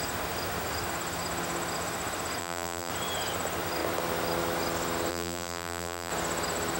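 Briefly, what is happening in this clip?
Insects chirping in fast, evenly repeating pulses, with the faint low hum of a distant diesel locomotive engine running underneath.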